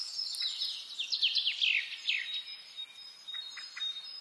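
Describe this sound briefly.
A songbird singing.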